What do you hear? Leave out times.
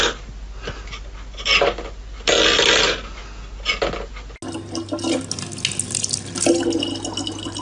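Stainless steel food bowl knocking and clattering on a wooden floor as a cat bats at it, in a series of short sharp clanks.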